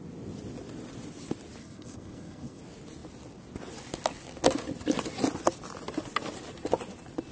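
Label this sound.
handling noise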